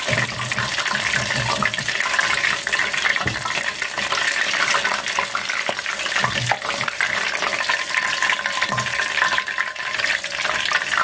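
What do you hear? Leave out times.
Battered oysters deep-frying in a pot of hot oil.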